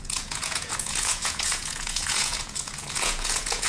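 Plastic foil wrapper of a Topps baseball card pack crinkling and crackling as hands tear it open and peel it off the cards.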